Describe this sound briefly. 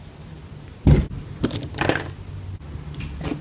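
A silicone mold handled on a plastic board.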